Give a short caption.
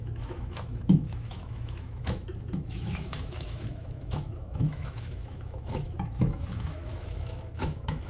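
Clear slime being mixed and pressed by hand, giving many small sticky pops and clicks.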